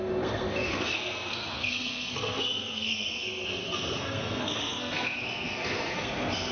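Badminton rally: rackets striking the shuttlecock several times, mixed with short high squeaks of court shoes on the floor.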